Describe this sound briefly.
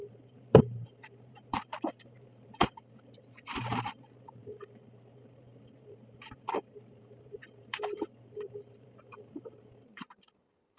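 A large sheet of satin vinyl wrap film being handled and pressed onto a truck door by hand.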